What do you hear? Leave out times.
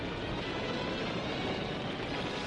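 Steady rumble of a stampede, a mass of running feet going past without a break.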